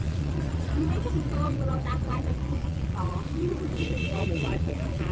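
Busy street-market ambience: a steady low rumble of motorbike traffic with voices of people talking nearby. A short high-pitched sound about four seconds in.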